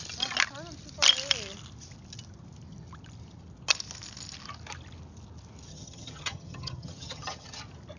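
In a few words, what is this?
water splash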